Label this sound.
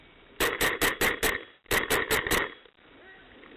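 paintball marker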